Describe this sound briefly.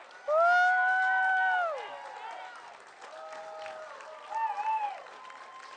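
High-pitched voices cheering and shouting over scattered clapping.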